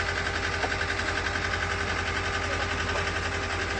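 Self-driven hydraulic crash-barrier pile driver running, a steady, rapid, even pulsing over a low drone.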